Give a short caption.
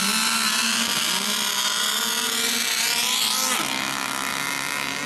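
Engines of several radio-controlled racing boats running flat out as they race.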